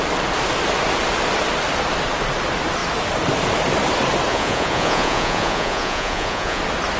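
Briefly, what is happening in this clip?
Ocean surf washing onto a sandy beach.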